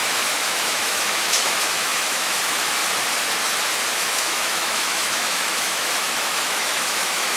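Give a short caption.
Heavy rain falling steadily, a dense even hiss of drops on leaves, lawn and ground.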